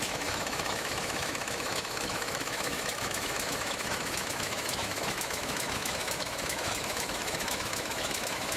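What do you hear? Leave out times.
Vintage stationary engines running steadily, a fast even beat of firing strokes.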